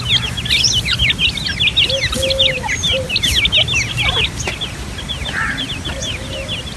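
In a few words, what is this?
grey francolin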